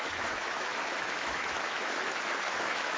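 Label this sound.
applause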